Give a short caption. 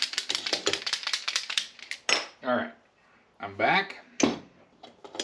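Aluminium bar stock being handled on a wooden workbench.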